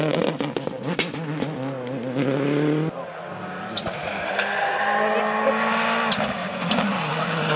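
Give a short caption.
Turbocharged World Rally Cars accelerating hard past the roadside, each engine note climbing and dropping back again and again as the driver shifts up through the gears. Several cars go by one after another, with abrupt changes between passes.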